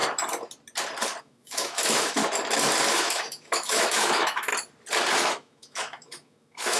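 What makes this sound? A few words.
colored pencils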